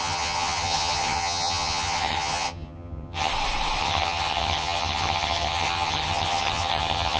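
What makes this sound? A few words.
background noise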